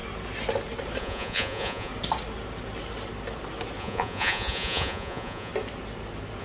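Light handling of a paper craft box and ribbon: a few soft taps and clicks as the box is closed up and set down, and a brief swish of ribbon or paper about four seconds in.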